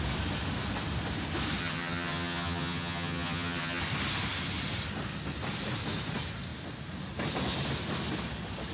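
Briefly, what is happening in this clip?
Freight cars of a manifest freight train rolling past close by.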